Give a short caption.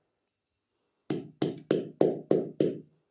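Hammer tapping a ball bearing into a lawn mower wheel hub.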